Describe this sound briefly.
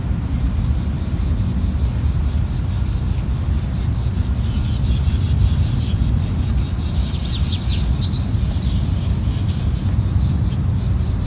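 Insects droning steadily at a high pitch over a low outdoor background rumble.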